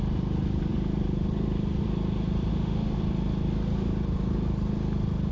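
Honda Biz 100 step-through motorcycle's small single-cylinder four-stroke engine running steadily under heavy load while climbing a steep loose-gravel mountain road.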